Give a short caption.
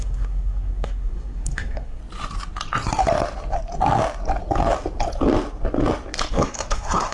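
Close-miked biting and crunching of frozen green ice blocks, with chewing between bites.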